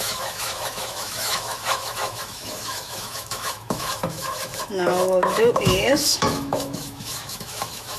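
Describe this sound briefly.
Wooden spoon stirring and scraping a thick butter-and-flour roux around a nonstick saucepan as it cooks, with irregular knocks of the spoon against the pan; this is the roux stage of a cheese sauce.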